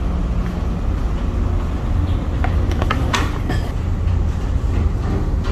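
Steady low rumble of a ferry's engines heard inside the passenger cabin, with a few short clicks and knocks about two and a half seconds in.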